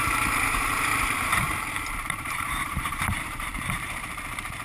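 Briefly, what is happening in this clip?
Dirt bike engine running at low speed over rough, rocky ground.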